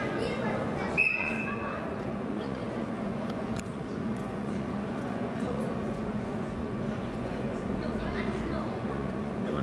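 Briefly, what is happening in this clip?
Spectators chattering in a large sports hall, a steady mix of many voices with no one voice standing out.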